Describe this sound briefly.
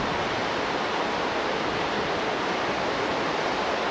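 Mountain river rushing over boulders in a gorge, a steady roar of white water.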